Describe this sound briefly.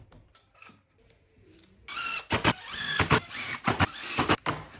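Cordless drill-driver driving screws in several short runs.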